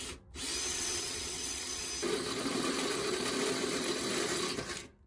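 Electric drill boring a hole through a steel trailer-frame I-beam: two short trigger pulls, then a steady run of about four seconds. About two seconds into the run the sound grows heavier as the bit bites into the metal, and it stops shortly before the end.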